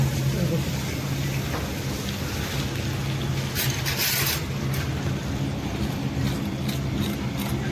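Batter-coated chicken pieces deep-frying in hot oil, a steady sizzle, with a brief louder burst of noise about three and a half seconds in.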